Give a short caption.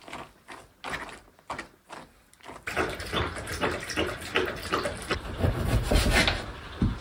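A spoon stirring wet food into kibble in a silicone dog bowl, a few scattered soft clicks.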